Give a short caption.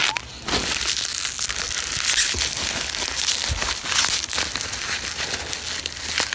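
Plastic bubble wrap crinkling and rustling as hands pull it apart and unwrap it, with a few sharper, louder crackles along the way.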